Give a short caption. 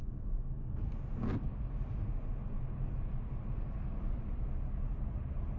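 Car driving: steady engine and road rumble.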